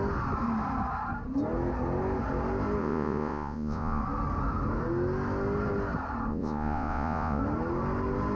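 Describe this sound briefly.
BMW E39 535i's V8 engine heard from inside the cabin while drifting.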